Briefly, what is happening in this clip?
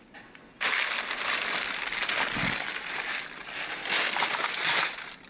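Plastic sheeting crinkling and rustling in irregular bursts as it is handled.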